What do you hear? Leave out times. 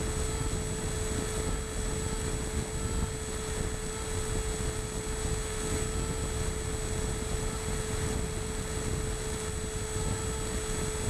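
A model aircraft's motor and propeller whining at a steady pitch, heard from the camera on board, with wind rushing over the microphone underneath.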